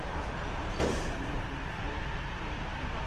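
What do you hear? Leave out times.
Steady rumble of a passenger train running at speed, heard from inside the carriage.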